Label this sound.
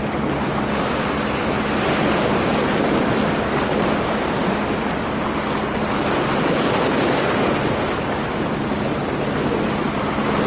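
sea waves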